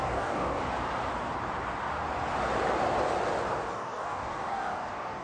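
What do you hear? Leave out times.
Motorway traffic: cars and lorries passing in a steady stream, each one swelling and fading over a constant low rumble.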